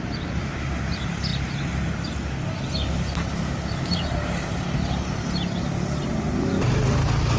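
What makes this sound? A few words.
vehicle engine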